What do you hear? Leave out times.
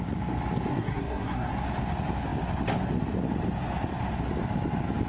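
Kobelco crawler excavator's diesel engine running steadily under working load, with a faint steady whine over it, as the machine dumps soil into a dump truck and swings back to dig.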